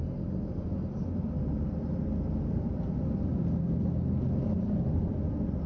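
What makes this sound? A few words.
bus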